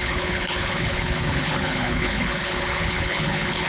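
Steady mechanical hum with a low rumble, like a motor or engine running, and a few faint light clicks.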